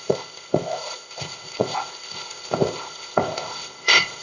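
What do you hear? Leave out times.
Wooden spatula stirring and scraping diced onions around a pan in irregular strokes.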